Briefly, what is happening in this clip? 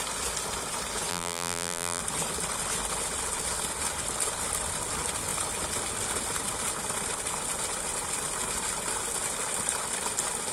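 Water gushing steadily from a pump's discharge hose into a shallow flooded rice paddy: a constant rushing hiss, with the pump's engine running under it.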